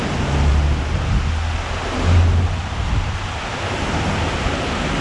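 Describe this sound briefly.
Wind blowing across the microphone.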